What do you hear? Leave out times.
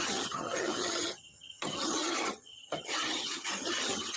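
Flat steel spatula scraping and stirring a thick milk-powder and sugar-syrup mixture around a kadai.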